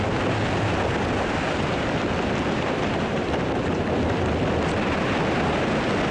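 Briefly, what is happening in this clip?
Steady wind buffeting the camera microphone during a tandem descent under an open parachute canopy, a continuous rushing noise with no break.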